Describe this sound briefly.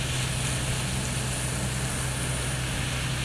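Small waves washing onto the beach, with wind rumbling on the microphone and a steady low hum.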